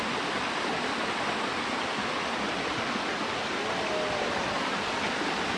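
Steady rush of a stream or river flowing over rocks, at an even level throughout.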